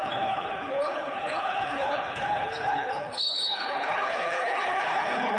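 Live basketball play in a large gym: the ball bouncing, shoes squeaking on the hardwood court, and voices from the players and the crowd, with a brief high tone about three seconds in.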